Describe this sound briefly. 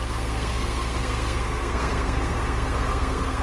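Heavy diesel engine running steadily: a deep, even drone with a faint higher hum over it, no change in speed.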